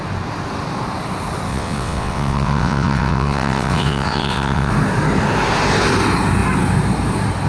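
Motor traffic: a steady low engine hum that grows louder about two and a half seconds in, as a vehicle passes loudest around five and a half seconds in. A brief high squeak sounds about three and a half seconds in.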